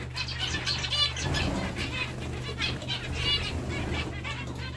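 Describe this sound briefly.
Zebra finches bathing in a shallow bird bath: wing flutters and splashing in the water, with many short, repeated calls from the finches.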